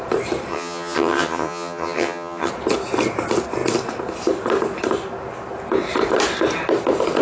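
A plastic spoon stirring slime in a plastic tub: irregular small clicks, taps and sticky pops in clusters, thickest in the last couple of seconds.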